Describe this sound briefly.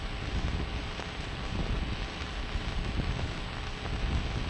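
Low rumble and hiss from a worn film soundtrack, with a few faint clicks.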